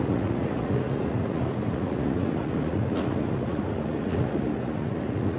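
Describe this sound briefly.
Freight train of autorack cars passing close by: a steady rumble of steel wheels on rail with the clickety-clack of wheels over rail joints.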